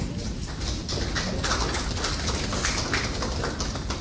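Scattered hand clapping from a small audience, a ragged run of separate claps rather than a dense roar, with people talking quietly underneath.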